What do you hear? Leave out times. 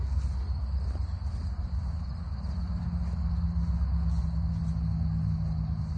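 Crickets trilling steadily, a single high even note that never breaks, over a louder low rumble.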